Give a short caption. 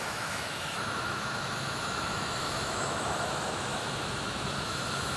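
KC-135 Stratotanker CFM56 turbofan engines running at taxi power: a steady rushing jet noise with a constant high whine.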